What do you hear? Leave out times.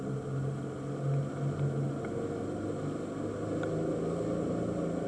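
Dive boat's outboard motor running and speeding up, its engine note growing steadily louder as the boat gets under way.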